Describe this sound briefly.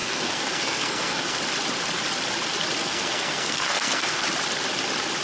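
A shallow stream flows over rocks with a steady rush of water. A few brief splashes and clicks come from hands working eggs and vegetables in the water.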